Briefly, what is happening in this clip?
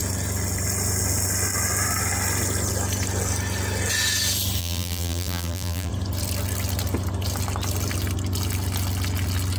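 Water from a garden hose running into a pop-up camper's fresh-water tank through its side fill inlet.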